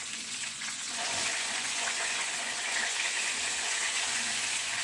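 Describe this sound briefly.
Chicken pieces sizzling steadily as they shallow-fry in hot oil in a nonstick frying pan, with small scrapes and taps of a spatula lifting the pieces out.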